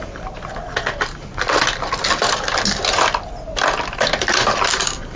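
Irregular clicks and rattles of hard plastic parts as a robotic vacuum cleaner's chassis is pulled apart by hand, starting about one and a half seconds in.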